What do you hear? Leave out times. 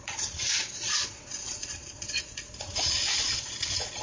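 Handfuls of raw spinach leaves rustling and crinkling as they are dropped and pressed into a stainless saucepan of boiling water: a string of short, crackly rustles.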